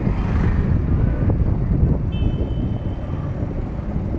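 Road traffic noise heard from a moving two-wheeler in city traffic: a steady, dense rumble of engines and tyres with wind on the microphone. A faint high tone sounds for about a second just past the middle.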